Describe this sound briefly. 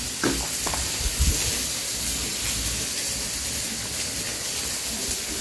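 Outdoor ambience with a bird calling.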